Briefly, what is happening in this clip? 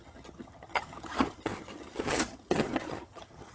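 Hands working a rubber inner tube and tyre onto a small mobility-scooter front wheel rim.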